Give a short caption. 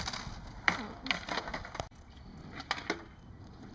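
Skateboard wheels rolling on concrete, with many sharp clacks as the board's tail pops and the board lands on ledges and the ground.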